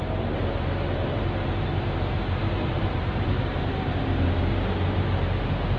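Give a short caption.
Truck-mounted concrete boom pump running steadily, its engine giving a low hum under a wash of noise while the hydraulic boom is raised and unfolded.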